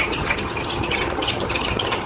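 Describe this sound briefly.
Sesame oil heating in a frying pan on an induction cooktop, coming up to temperature, with faint irregular crackling over a steady hiss and a steady high thin whine.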